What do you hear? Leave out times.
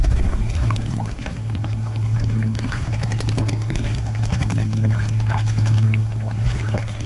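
Water splashing and dribbling as a songbird bathes in a birdbath.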